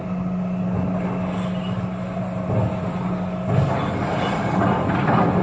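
Refuse lorry's engine running steadily at the kerb, muffled through a window pane; about three and a half seconds in it grows rougher and a little louder.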